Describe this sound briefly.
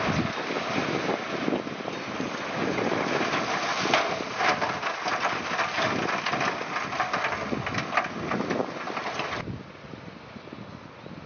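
Heavy earthmoving machinery at work on rock.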